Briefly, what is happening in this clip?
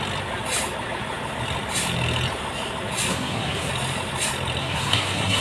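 Sawmill running as it cuts a large trembesi (rain tree) log. Its low motor note rises and falls with the load, over a steady hiss and a run of sharp ticks.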